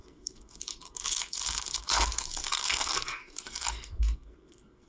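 A hockey card pack's wrapper being torn open and crumpled by hand, with the cards rubbing and flicking as they are pulled out and flipped through. It is a dense crackling rustle that starts about a second in, is loudest near the middle and stops about a second before the end.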